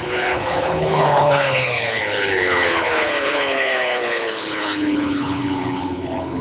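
MotoGP prototype racing motorcycle's four-cylinder engine passing at speed. The engine note climbs in pitch as the bike approaches, then falls steadily as it goes past and away.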